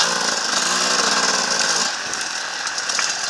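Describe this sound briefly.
Enduro dirt bike engine close up, revving up and down over and over as the bike picks its way along a rough trail, with a few sharp knocks from the bike over rocks and roots.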